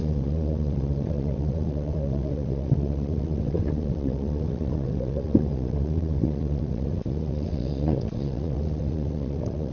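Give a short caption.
Boat engine running steadily, a low drone, with a few light knocks.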